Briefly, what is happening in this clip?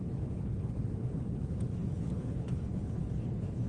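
Steady low rumble of a Boeing 777-300ER airliner cabin in flight, with a few faint clicks.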